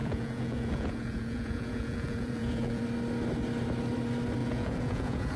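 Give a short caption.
Snowmobile engine running steadily at cruising speed, heard from the rider's seat.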